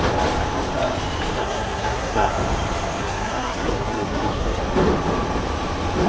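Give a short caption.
Seibu 30000 series later-batch electric train running, heard from inside a motor car: steady wheel and rail noise with occasional clicks of the wheels over rail joints and a faint steady whine.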